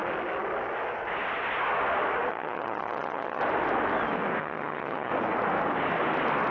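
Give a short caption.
Rocket motor of a ship-launched surface-to-air missile, a loud, steady rushing noise as the missile climbs away after launch.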